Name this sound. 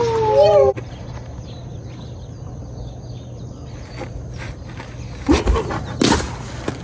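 catcher's mitt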